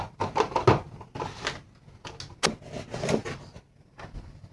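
Small cardboard boxes being handled: one set down on a wooden table and another pulled out of a cardboard shipping box, with irregular knocks and scraping rustles, the sharpest knocks at the start and just before the end.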